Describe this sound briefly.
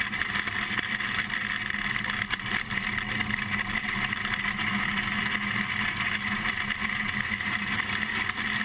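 Small winged sprint car's engine running steadily at racing speed, heard from on board the car with wind and chassis rattle mixed in.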